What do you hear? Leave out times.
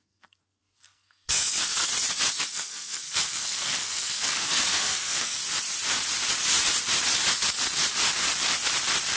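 Handheld steam cleaner gun releasing a jet of steam onto car interior trim.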